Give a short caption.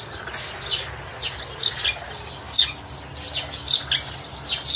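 Small birds chirping continuously: many short, high chirps in quick, irregular runs, over a steady low hum.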